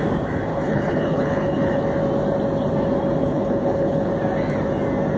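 Train running at speed, its steady rumble heard from inside a moving carriage, with a steady whine running through it.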